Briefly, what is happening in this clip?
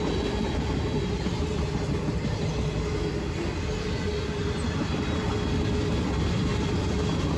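CSX mixed freight train's cars rolling past close by: a loud, steady rumble of steel wheels on the rails.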